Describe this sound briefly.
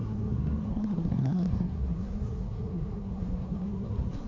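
City bus heard from inside, its engine idling with a steady whine.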